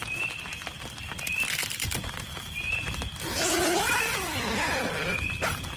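Dome tent being handled: a quick clatter of sharp clicks from the tent poles about two seconds in, then rustling nylon with squeaky, sliding scrapes as a pole is worked against the tent fabric. Behind it, a short chirp repeats about every 1.2 seconds.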